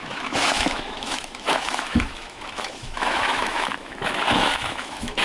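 Footsteps crunching and rustling through dry leaf litter and brush in an uneven run of steps, with a dull thump about two seconds in.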